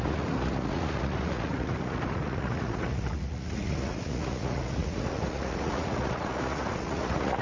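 Loud, steady wind rush buffeting the microphone of a camera carried by a moving skier, heaviest in the low rumble.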